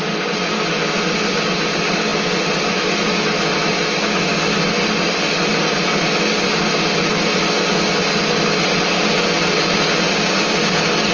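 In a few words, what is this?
lathe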